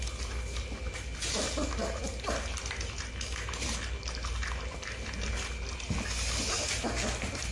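Several puppies lapping milk from a stainless steel puppy feeding pan: an irregular run of small wet laps and smacks.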